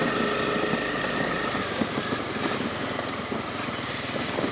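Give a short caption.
Honda CB250R's single-cylinder four-stroke engine running steadily as the motorcycle rides over gravel, with loose stones crackling under the tyres. Heard through a helmet-mounted camera microphone.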